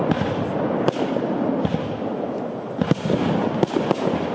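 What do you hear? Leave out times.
Fireworks display: aerial shells bursting.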